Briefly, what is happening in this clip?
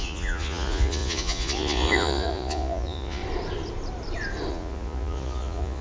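Birds chirping and calling: many short rising-and-falling notes throughout.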